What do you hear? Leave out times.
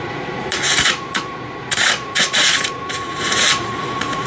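Stick arc welding on cast iron with a cast-iron electrode at 60 amps.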